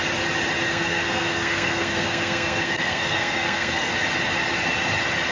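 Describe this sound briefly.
Steady electric hum of heavy workshop machinery running, holding several constant tones.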